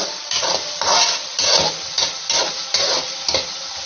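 Slotted spatula stirring and scraping onion-tomato masala around a steel kadai, the strokes about twice a second, over the steady sizzle of the masala frying in oil.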